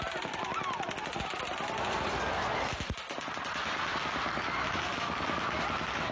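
Sustained rapid gunfire from a bump-fired rifle, shots following each other many times a second at an automatic-weapon rate, with a brief break about three seconds in.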